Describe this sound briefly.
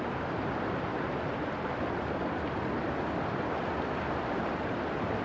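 Steady rushing of fast-flowing river water as a loaded inland cargo ship passes, with no distinct engine note standing out.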